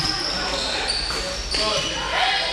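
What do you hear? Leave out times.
A basketball bouncing on a gym floor, with sneakers squeaking as players move, in a large echoing gym.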